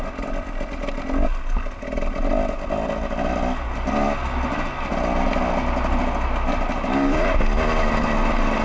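Off-road vehicle engine running as it rides along a snowy trail, its pitch rising as it revs up about seven seconds in and again near the end.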